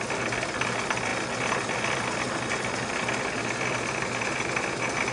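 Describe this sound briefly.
Small metal lathe running steadily while its tool cuts cooling fins into a model diesel engine's cylinder: an even, continuous machine hum with cutting noise on top.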